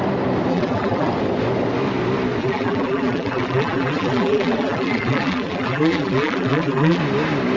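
Snowmobile engine running hard, its pitch rising and falling again and again as the throttle works while the sled climbs over a plowed snowbank into deep powder.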